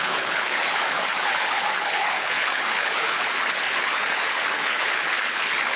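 Stand-up comedy audience applauding steadily: an applause break greeting a punchline.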